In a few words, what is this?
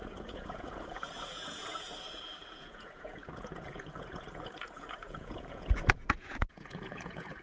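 scuba bubbles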